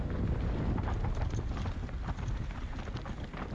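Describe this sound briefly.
A mountain bike riding a dirt singletrack: wind buffets the camera microphone over a steady rumble of tyres on dirt and stones, with frequent clicks and knocks from the bike rattling over the ground.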